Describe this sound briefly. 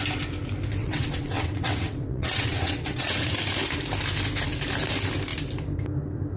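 Aluminium foil crinkling and tearing in irregular bursts as food is wrapped in it, over a steady low hum.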